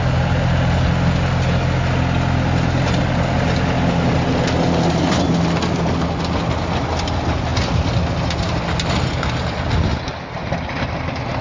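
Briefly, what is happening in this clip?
John Deere tractor's diesel engine running steadily under load while its PTO-driven rotavator churns dry, stubbly soil, with crunching and clatter from the blades.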